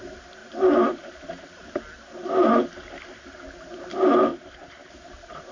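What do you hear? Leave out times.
Wooden river boat being rowed.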